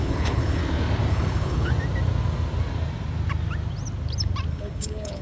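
A few short, high animal squeaks or chirps, some rising and some falling in pitch, scattered over a steady low rumble, with one sharp click near the end.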